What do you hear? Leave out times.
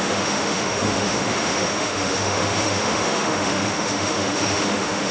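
The two turboprop engines of an E-2D Advanced Hawkeye are running with their propellers turning, a loud steady drone made of several held tones.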